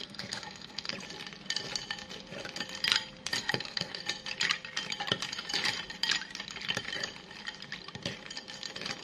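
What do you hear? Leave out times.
Drinking water pouring into a glass bowl of ice cubes.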